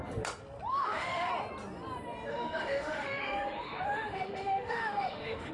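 A single sharp crack of a softball pitch meeting the bat or the catcher's glove, about half a second in. Spectators' voices follow, several people calling out over one another.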